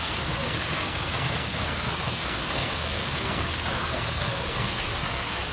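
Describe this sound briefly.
Artificial rock waterfall, water falling in thin streams and splashing steadily into the pool beneath it.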